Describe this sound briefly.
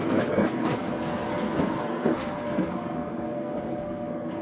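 Tatra K2P tram standing at a stop, heard from inside: a steady electrical hum.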